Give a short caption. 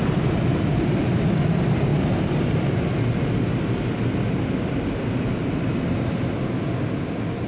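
Car wash blower dryers giving out a loud, steady rush of air that fades away gradually as the car pulls out of the wash.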